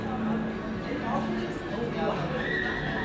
Berlin, Kotti, Bodegga di Gelato - the city, the country & me: in front of bottega del gelato
guests of the bottega ordering ice cream, passers-by
the city, the country & me: august 27, 2012